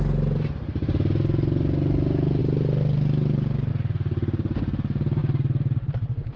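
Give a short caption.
Motorbike engine running while riding.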